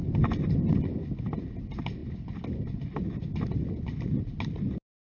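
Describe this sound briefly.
Horse's hooves clip-clopping on a dirt-and-grass track, irregular sharp knocks over a steady low rumble of riding movement on the microphone.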